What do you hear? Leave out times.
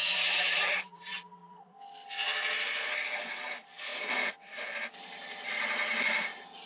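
Parting tool cutting into spinning sycamore at the base of a lathe-turned vase, in a series of scraping bursts as the tool is pushed in, parting the vase off its waste block.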